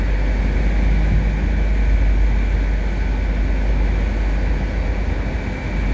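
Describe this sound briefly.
Diesel train engine running steadily with a deep rumble and a steady high whine.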